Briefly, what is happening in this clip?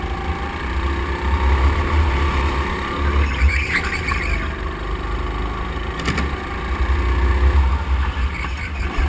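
Go-kart driving laps on an indoor track, heard from on board.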